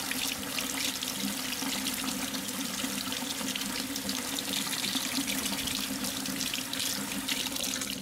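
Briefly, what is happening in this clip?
Water running into a surgical tray.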